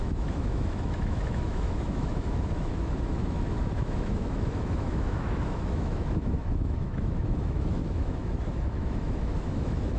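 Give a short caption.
A car driving at a steady speed: continuous road and wind noise with a heavy low rumble and wind buffeting the microphone.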